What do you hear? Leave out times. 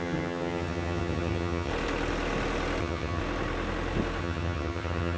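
Engine and road noise of a vehicle driving along a road, heard from on board: a steady low drone with a couple of faint bumps.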